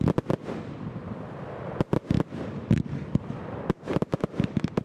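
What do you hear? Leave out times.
Fireworks display.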